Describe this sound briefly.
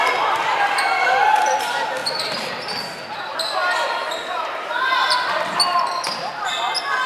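Basketball game in a gymnasium: a ball being dribbled on a hardwood court, with short sharp bounces, over a constant mix of spectators' and players' voices echoing in the large hall.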